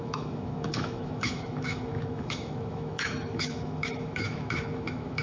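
Short, sharp clinks and clicks from a stainless steel mixing bowl as diced raw yellowtail is mixed with sauce in it, coming more often in the second half, over a faint steady hum.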